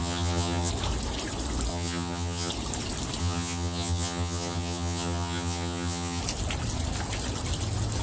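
Steady outdoor background noise: an even hiss like trickling water, with a low rumble and scattered faint ticks. It cuts off suddenly at the end.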